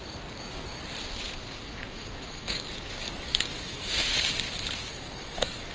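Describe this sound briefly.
Fallow deer buck grazing and shifting its feet in dry leaf litter: a few short crackles and rustles.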